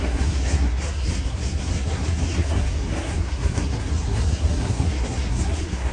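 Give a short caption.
Freight train's hopper cars rolling past close by: a steady rumble of steel wheels on the rails, with clickety-clack as the wheels cross rail joints.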